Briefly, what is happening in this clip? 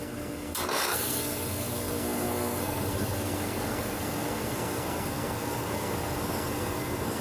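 Outdoor condensing unit of a 2004 American Standard Allegiance 12 central air conditioner starting up.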